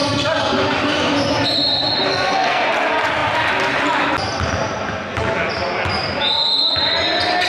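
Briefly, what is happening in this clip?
A basketball game in a large gym: the ball bouncing on the hardwood floor, with scattered players' voices calling out. Everything echoes in the hall.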